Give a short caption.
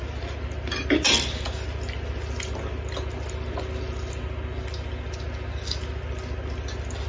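Hands eating rice and curry from metal plates: fingers mixing and scooping food, with chewing and scattered light clicks against the plates over a steady low hum.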